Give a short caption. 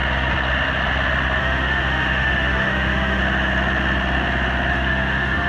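Allis-Chalmers 6080 tractor's diesel engine running steadily under load while pulling a moldboard plow.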